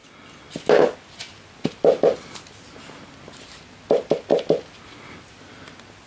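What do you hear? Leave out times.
Plastic protein-bar wrapper crinkling and a crunchy chocolate-coated vegan brownie protein bar being broken apart: a series of sharp crackles and cracks.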